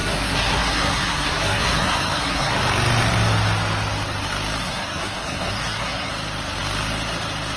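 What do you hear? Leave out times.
Case garden tractor engine running steadily under load while it drives a front-mounted snowblower that is throwing snow.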